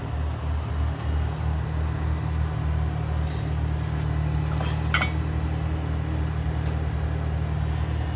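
Breville touchscreen espresso machine running with a steady low hum. About five seconds in, a single glass clink rings briefly.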